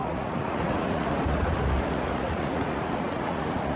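A steady rush of wind and small waves washing on the shore, with wind buffeting the microphone in a low rumble about halfway through.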